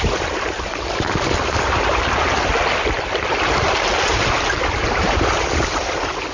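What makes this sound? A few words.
boat hull water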